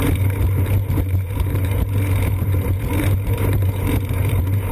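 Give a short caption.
Riding noise from a seat-post-mounted action camera on a moving bicycle: a loud, steady low rumble of wind and road vibration, with constant small knocks and rattles from the concrete sidewalk.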